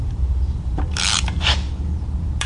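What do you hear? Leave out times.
Metal tools clicking and clinking against each other and the engine's studs.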